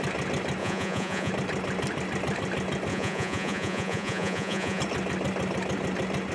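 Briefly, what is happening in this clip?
Vintage Svoboda tractor engine running steadily just after a hand-crank start.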